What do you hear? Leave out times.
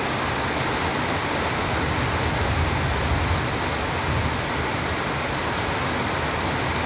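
Steady rain falling hard and evenly.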